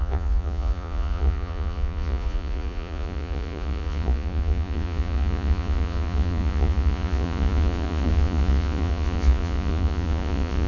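Jeep Wrangler Unlimited (JKU) driving slowly through shallow floodwater, heard from inside: a steady low rumble of engine and road noise.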